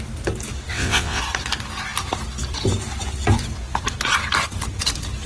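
Thick, stretchy slime sliding and peeling out of a jar into a mixer bowl: scattered soft sticky clicks and small crackles, with a louder cluster about three and a half seconds in and another near the end.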